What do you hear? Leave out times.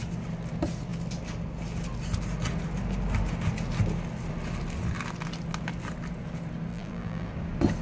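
Knife cutting and scraping through a raw bluefin tuna collar, with scattered short clicks as the blade meets bone, over a steady low hum.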